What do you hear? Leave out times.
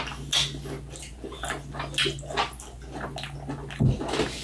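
Irregular crunching and clicking of crispy deep-fried pork mesentery (chicharon bulaklak) being chewed.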